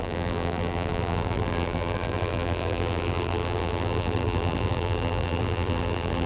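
Volvo F16 truck's 16-litre straight-six turbodiesel running with a thin turbo whistle that rises slowly in pitch. The engine's low beat grows louder about a second in.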